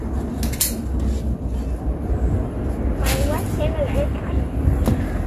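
Steady low rumble with two sharp clicks, one about half a second in and another past the middle, and a brief faint voice just after the second click.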